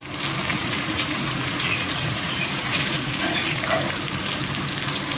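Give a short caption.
Light crackling and patter of cooking in a pot as a spatula spoons fried shredded carrot and chicken onto drained rice, with small taps of the spatula, over a steady low hum.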